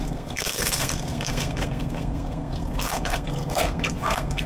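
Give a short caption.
Crunching bites and chewing on a fried potato chip.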